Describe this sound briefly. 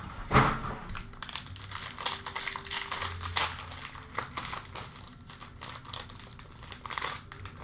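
Crinkly wrapper on a sealed trading-card box crumpling and tearing as it is pulled off by hand: a long run of short, irregular crackles.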